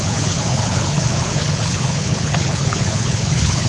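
Steady low rumbling noise with a fainter hiss above it, unbroken throughout, with a couple of faint ticks about two and a half and three seconds in.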